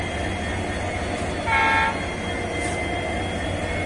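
WDP4 diesel locomotive idling with a steady low drone, and a short toot of its horn, one held note about half a second long, a little under two seconds in.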